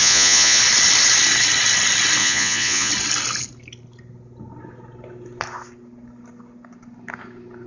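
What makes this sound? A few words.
faucet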